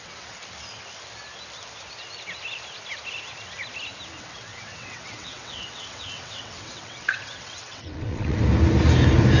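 Birds chirping over a steady soft hiss, with one sharp click about six and a half seconds in. About seven and a half seconds in, the much louder engine and road noise of the Fiat Ducato campervan on the move takes over, heard from inside the cab.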